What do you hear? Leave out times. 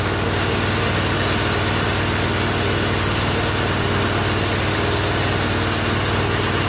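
Tractor engine running steadily, powering a small square baler through its PTO shaft as the baler picks up a windrow of hay.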